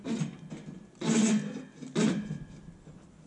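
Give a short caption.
A thick electrical cable being handled and fed through conduit into a metal breaker panel: irregular rubbing and scraping with scattered knocks and clicks against the enclosure.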